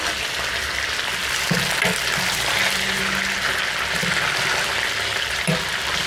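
Chicken pieces and sliced onion sizzling in oil in a glazed clay cazuela while being stirred with a silicone spatula. A few sharp clicks stand out, about one and a half seconds in and again near the end.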